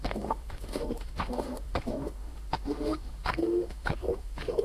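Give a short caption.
Close-miked eating sounds: wet chewing and slurping of enoki mushrooms in spicy chili sauce, with light fork clinks.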